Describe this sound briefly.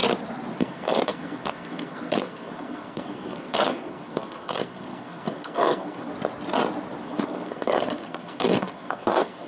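High-heeled, lug-soled boots scuffing and scraping on a gritty concrete path.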